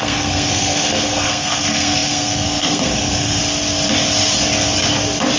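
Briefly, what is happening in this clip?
A metal utensil stirring noodle soup in an aluminium saucepan, with scattered clinks and scrapes against the pot.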